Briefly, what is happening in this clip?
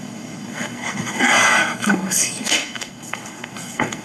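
Irregular clicks, taps and small knocks of steel nuts and bolts being handled and fitted on a wooden base.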